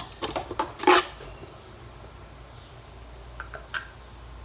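A few short clicks and knocks from a plastic prop rifle part and a screwdriver being handled, the loudest about a second in, with a couple of faint ticks near the end.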